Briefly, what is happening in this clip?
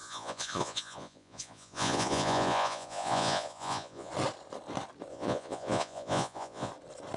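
A person biting and chewing clumps of freezer frost close to a clip-on microphone.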